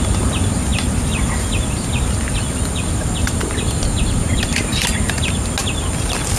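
Tropical forest ambience: a short high chirp repeating about twice a second over a steady high-pitched insect drone, with a few sharp clicks about four to five seconds in.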